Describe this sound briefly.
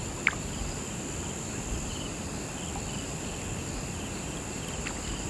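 Crickets chirping steadily at night.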